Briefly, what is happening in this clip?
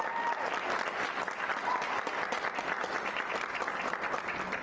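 Audience applauding.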